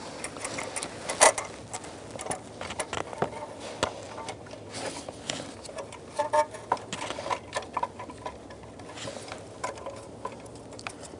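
Scattered light clicks and knocks of metal parts being handled as a new water pump is fitted against the engine block and its bolts are started by hand, with one sharper knock about one and a half seconds in.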